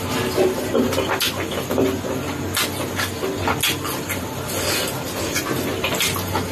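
A man chewing and smacking his lips, eating food by hand close to the microphone, with four sharp clicks spread through.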